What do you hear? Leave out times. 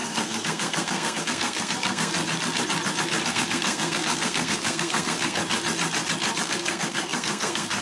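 Non-motorised wooden-slat dog treadmill clattering in a fast, continuous rattle as a Staffordshire Bull Terrier runs on it.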